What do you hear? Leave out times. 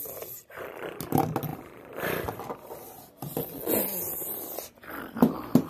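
A person making battle noises with the mouth: growling, roaring and rasping explosion sounds in a string of bursts with short breaks.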